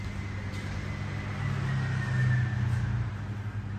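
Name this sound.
mechanical hum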